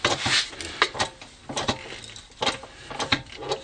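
Shop press being worked up under load, its mechanism giving about six sharp clacks at an uneven pace, roughly one stroke every second or less, as it builds pressure on a 3D-printed die pressing into 20-gauge steel sheet.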